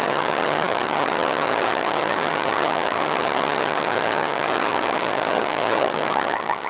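Steady rush of a fast-flowing river, with swimmers splashing in the current. A short voice is heard near the end.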